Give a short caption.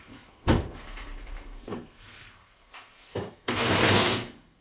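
Clear plastic drawer of a built-in kitchen freezer sliding shut and being pulled open again.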